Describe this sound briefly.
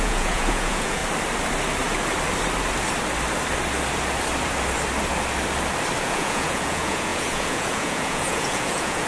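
Mountain stream water rushing steadily over rocks.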